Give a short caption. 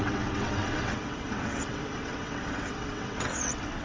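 Mini lathe running with a tool cutting into a brass bush.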